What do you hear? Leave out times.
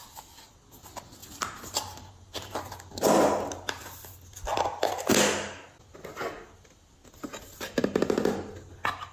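Irregular crackling, clicking and rustling as small slime add-ins such as foam beads and plastic rings are handled and tipped onto glossy slime in glass trays. The sound comes in bursts with quiet pauses in between.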